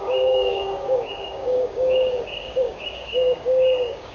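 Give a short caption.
Birds calling.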